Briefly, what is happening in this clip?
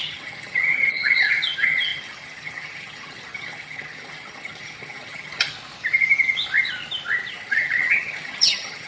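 White-rumped shama twittering (ngeriwik): a run of short chirps and trills.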